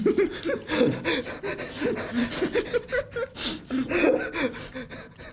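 Men laughing hard, in short, breathy bursts of laughter.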